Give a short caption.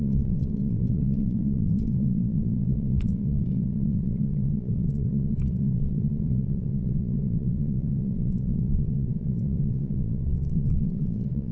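Steady low rumble of a car driving slowly, engine and tyre noise heard from inside the cabin, with scattered faint ticks.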